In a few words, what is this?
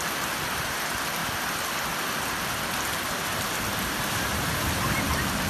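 rain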